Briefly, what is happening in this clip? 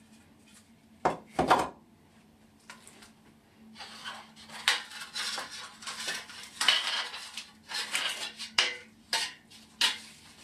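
Hands working on a steel workbench: aluminium foil crackling as it is peeled off a wooden mould, with repeated sharp knocks and clatter as wooden blocks, a metal band and clamps are handled and set down on the steel top.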